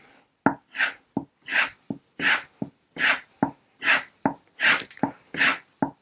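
Chisel being stroked on a leather strop charged with honing compound: a regular run of short swishes, a little over one a second, with a light click between strokes.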